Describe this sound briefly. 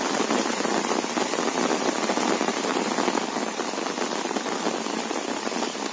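Steady rain pattering on an open umbrella overhead and on the surrounding rice field.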